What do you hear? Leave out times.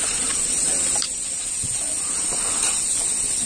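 Close-up eating sounds: chewing and lip-smacking on stewed pig trotter and rice eaten by hand.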